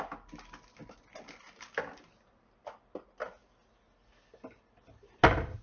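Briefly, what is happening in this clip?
Hard objects clicking, clattering and knocking as someone rummages for a roll of tape: irregular short knocks.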